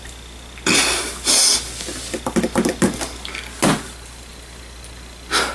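Two people laughing under their breath: short breathy bursts and giggles, with a single sharp click about three seconds in.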